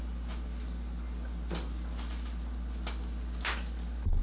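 Hands pressing and rubbing a man's bare back over a towel during a massage: a few short swishes, then a single sharp low thump near the end, over a steady low hum.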